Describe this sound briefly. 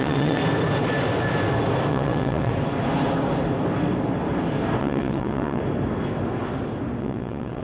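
Four-engine Boeing 747-400 freighter climbing out after takeoff.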